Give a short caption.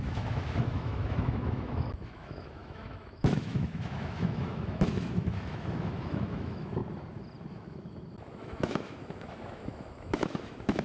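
2.5-inch aerial fireworks shells from a Dun Pai Prestige A1 assortment bursting overhead.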